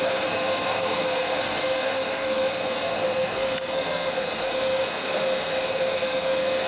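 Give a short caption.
Turret milling machine with a variable-speed head, its spindle motor and drive running: a steady mechanical whine with one strong held mid-pitched tone that holds without change.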